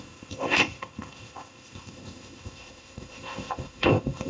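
Crayons scratching and rubbing on paper, with a sharp tap a little under a second in and a few louder knocks near the end.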